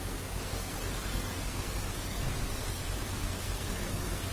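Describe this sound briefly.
Steady hiss with a low electrical hum underneath: the background noise floor of the recording, with no other sound.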